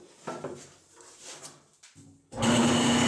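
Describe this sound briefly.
A few light knocks.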